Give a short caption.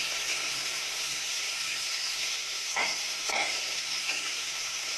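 Chopped onions sizzling steadily in hot coconut oil in a pan on full flame. A few sharp knocks of a spatula against the pan stand out.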